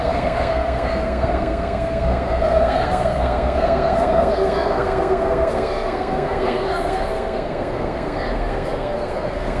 Sanchong, New Taipei city - in the MRT train